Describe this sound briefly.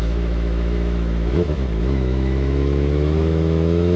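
Kawasaki Ninja ZX-25R's 249 cc inline-four engine heard from the rider's seat.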